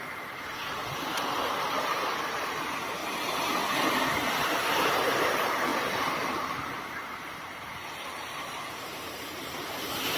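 Sea waves washing onto a beach, the surf noise swelling and easing several times with the biggest surge near the end, with wind rumbling on the microphone.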